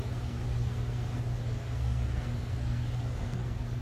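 Steady low mechanical hum with faint room noise.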